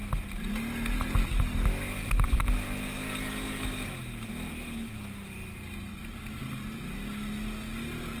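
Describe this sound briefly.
Can-Am 500 XT ATV's V-twin engine working uphill on a rough trail, its pitch rising and falling with the throttle. Short knocks and thuds from the machine hitting bumps.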